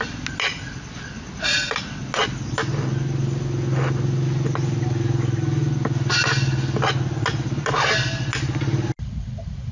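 A metal spoon clinking and scraping against a metal pan while roasting red ants with chopped spring onion are stirred: sharp irregular clinks and short scrapes, stopping abruptly near the end.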